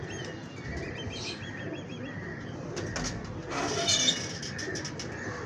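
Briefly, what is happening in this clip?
Teddy pigeons in a loft: wings flapping and slapping several times, with cooing and a few chirps in between.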